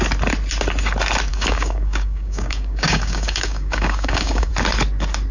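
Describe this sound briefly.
Small clear plastic parts bags crinkling and rustling as they are handled, in three spells of crackling with quieter stretches between.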